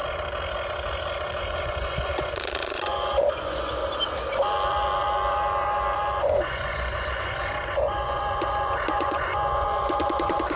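Electric motors and gearboxes of a Huina RC excavator whining in stop-start runs as its arm and tracks move. There is a short hiss about two and a half seconds in and a quick run of clicks near the end.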